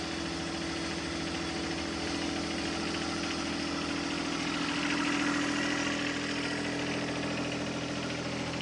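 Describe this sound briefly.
John Deere 2025R compact tractor's three-cylinder diesel engine idling steadily.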